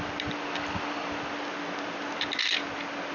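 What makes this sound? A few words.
plastic toy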